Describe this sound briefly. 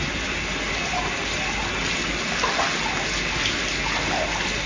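Water running steadily from a hose while a brush scrubs a greasy metal milling-machine part, with a few sharp knocks of the brush against the metal.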